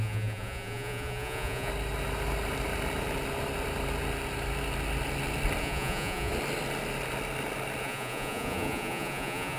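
Inflatable boat's motor running at speed, with the rush of its wake and spray, heard muffled through a waterproof camera housing. The engine's pitch rises slightly about a second or two in, then holds steady.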